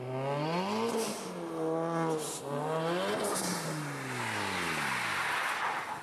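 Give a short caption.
Car engine revving hard, its pitch climbing and dropping again and again as the driver works the throttle through a drift.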